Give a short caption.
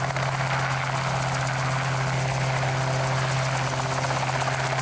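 RotorWay Exec kit helicopter's piston engine and two-bladed rotor running steadily as it hovers low over the ground, a constant loud drone with no change in pitch.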